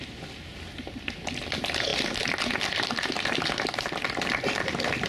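Crowd applauding, a dense patter of many hands clapping that swells about a second in.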